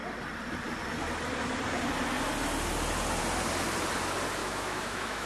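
A car driving past over the level crossing: tyre and engine noise swells to a peak about two and a half to three and a half seconds in, then slowly fades.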